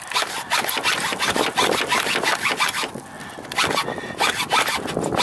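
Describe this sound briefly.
Hand hacksaw sawing back and forth through asphalt shingles and wood, in quick rasping strokes with a few short pauses.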